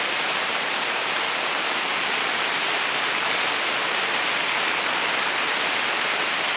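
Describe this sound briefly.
Steady rain falling on garden plants and leaves, an even, unbroken hiss of water.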